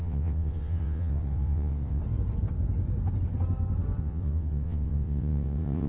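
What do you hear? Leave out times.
Polaris RZR 1000 side-by-side's engine running at low speed, heard from inside the open cab as the buggy creeps over rough ground.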